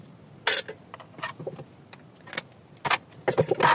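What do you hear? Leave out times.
Small metal parts being handled on a workbench: short clicks and metallic rattles as a meter coil with its laminated core, a screwdriver and loose screws are moved about. The sound comes in about five separate bursts.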